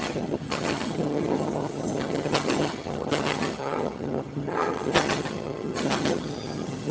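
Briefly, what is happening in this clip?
Freight train of autorack cars rolling past, the wheels clicking steadily over the rail joints.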